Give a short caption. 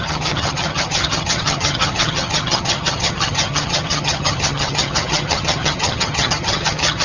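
Miniature home-made chaff cutter running: a small electric motor driving a belted flywheel and blade, with a rapid, even clatter as grass blades are fed in and chopped.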